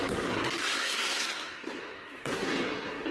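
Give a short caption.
Fireworks display.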